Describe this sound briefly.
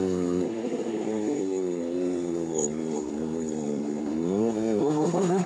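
Stunt motorcycle engine revving up and down in repeated swells as the throttle is worked, typical of holding the bike in a wheelie.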